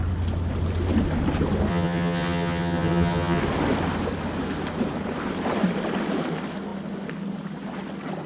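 Wind buffeting the microphone in a steady low rumble, over surf washing against jetty rocks.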